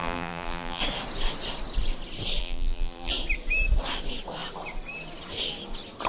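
Rural roadside ambience: a steady, high, pulsing insect trill, with short rising bird chirps twice and a low rumble underneath.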